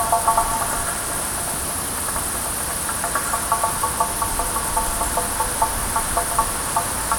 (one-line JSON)
{"title": "path of seasons, august forest, piramida - wind rattle, crickets", "date": "2014-08-11 21:15:00", "description": "evening forest ambience", "latitude": "46.58", "longitude": "15.65", "altitude": "376", "timezone": "Europe/Ljubljana"}